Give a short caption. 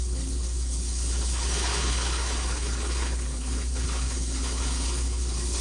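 Diesel engine of heavy equipment running steadily, heard from inside the cab as a deep drone.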